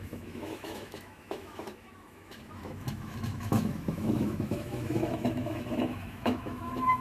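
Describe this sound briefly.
Toy model airliner being handled and moved on a wooden tabletop: knocks as it is set down and picked up, and scraping as it slides along.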